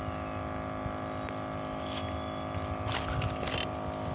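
A motor running steadily, a constant hum, with a few light clicks.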